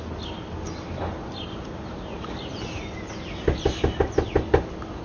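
A quick run of about eight knocks on a house's front door, starting about three and a half seconds in and lasting just over a second. Birds chirp in the background throughout.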